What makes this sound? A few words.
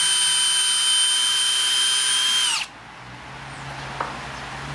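drill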